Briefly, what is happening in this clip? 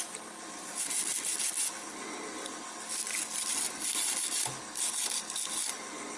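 Small brush scrubbing a butane lighter's piezo igniter unit in repeated bursts of quick scratchy strokes, with a few clicks as the part is handled.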